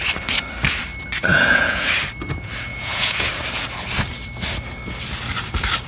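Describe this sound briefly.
Blue paper shop towel crinkling and rubbing, with scattered taps and scrapes on cardboard, as it is wrapped over a wideband O2 sensor for a brake-cleaner rag test.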